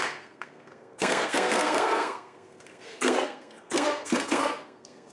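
A ratchet wrench clicking in several short bursts, roughly a second apart, while undoing the nut on a Ford 9N tractor's steering drag link. The metal clatter is loud and sharp.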